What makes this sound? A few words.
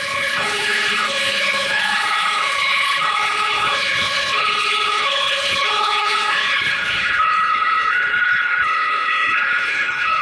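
siren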